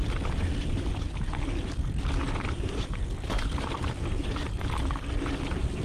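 Mountain bike riding fast down a dirt flow trail, heard from a GoPro Hero 8 action camera: steady wind rush and tyre rumble, with scattered sharp knocks and rattles from the bike over the ground.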